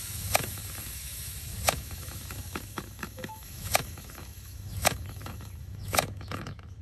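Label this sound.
knocking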